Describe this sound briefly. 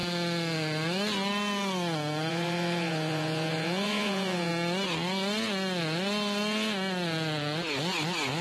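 Stihl chainsaw cutting through a pine trunk at high revs.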